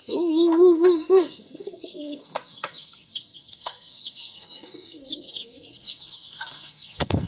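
Chickens and pigeons feeding, with constant high, rapid cheeping throughout. About half a second in comes one louder, wavering call of about a second, and there are a few sharp knocks later on.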